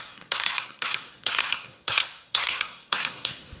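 Dry-fire trigger clicks from an AR pistol fitted with a Mantis Blackbeard, which resets the trigger after every pull: a quick run of sharp clicks in clusters of two or three, about every half second.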